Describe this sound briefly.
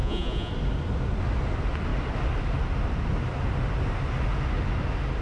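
Steady road and traffic noise from a car driving through city streets, a constant low rumble and hiss.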